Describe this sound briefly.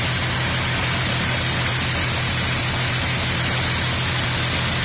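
Tractor-powered maize thresher running steadily while cobs are fed into it: a low engine hum under a loud, even rushing noise from the threshing drum and blower.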